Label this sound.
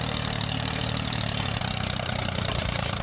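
toy tractor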